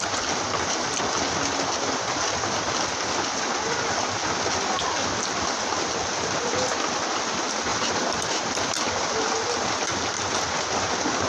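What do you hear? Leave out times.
Steady heavy rain falling, an even hiss with a few sharp clicks over it.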